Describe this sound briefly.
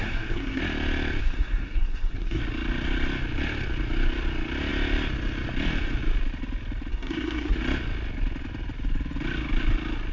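2007 Yamaha YZ450F single-cylinder four-stroke dirt bike engine being ridden along a trail.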